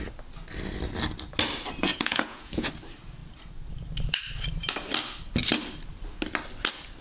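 Glass being scored with a hand-held wheel glass cutter, a scratching stroke about a second in, then a series of sharp clicks and taps as glass pieces and the cutter are handled and set down on the wooden work table.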